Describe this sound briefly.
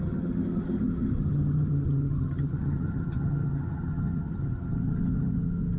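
BMW E36 318is four-cylinder engine heard from inside the cabin while being driven hard on track, its revs climbing and falling with acceleration, lifts and gear changes over tyre and road noise.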